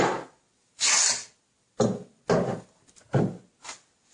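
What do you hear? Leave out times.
Clicks and clacks of a pump shotgun's forend being worked and slid off its action bars.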